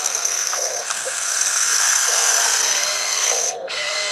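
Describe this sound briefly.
Small electric motors and gearing of an RC excavator whining as the boom, arm and bucket move and the upper body swings, the pitch rising and falling with each movement, over stretches of higher grinding noise.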